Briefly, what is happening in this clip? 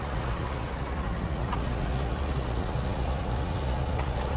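Freightliner 122SD dump truck's diesel engine idling steadily.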